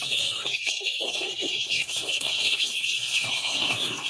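A flock of young chicken chicks peeping constantly in a dense, overlapping chorus of high chirps while they peck feed from a plastic trough feeder, with many quick beak taps.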